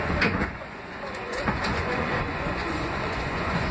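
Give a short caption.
Kawasaki R188 subway car getting under way out of a station and running on elevated track, heard from inside the car: a steady rumble of wheels on rail.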